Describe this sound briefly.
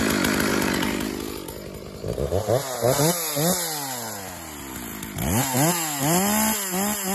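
Stihl 064 AVEQ two-stroke chainsaw, 1990 build.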